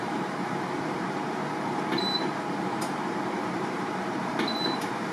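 Inventor Rise desiccant dehumidifier's control panel giving three short high beeps, about two and a half seconds apart, each with a faint click as a button is pressed to step through its modes, over the steady rush of the unit's fan running.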